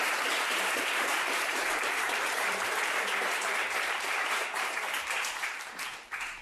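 Audience applause: a room full of people clapping together, loud and steady, dying away near the end.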